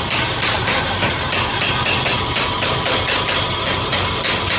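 Sharp knocks, about three or four a second and unevenly spaced, in a foundry workshop over a steady machinery hum.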